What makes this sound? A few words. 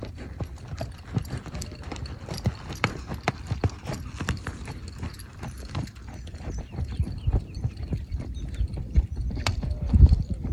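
horse hooves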